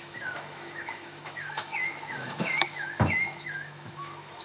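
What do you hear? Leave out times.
Birds calling.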